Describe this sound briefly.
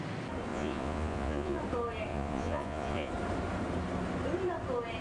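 Inside a rubber-tyred automated guideway train running on its concrete guideway: steady rolling and running noise.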